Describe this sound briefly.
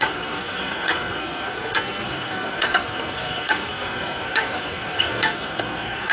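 75 cd, 24 V strobe of a System Sensor SP1R2475ADA fire alarm speaker/strobe flashing.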